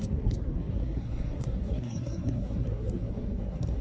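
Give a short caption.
Soft scattered clicks and crackles of wet weeds and debris being picked out of a fishing net by hand, over a steady low rumble.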